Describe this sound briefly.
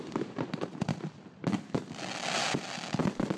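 Aerial fireworks display: shells bursting overhead.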